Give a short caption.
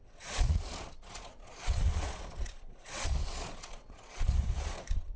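Domestic knitting machine's carriage pushed back and forth across the main bed and ribber, knitting a 10-row rib: about ten rattling passes, one per row, with a low thud at many of the turns.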